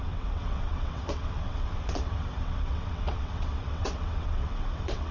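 Rigid plastic top-loader card holders clicking as they are picked up and laid down on a table and against one another: about six sharp clicks, roughly a second apart, over a low steady hum.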